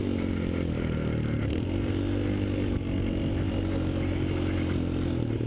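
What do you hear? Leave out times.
Yamaha Raptor 250 quad's single-cylinder four-stroke engine running under way, its revs rising and falling with the throttle.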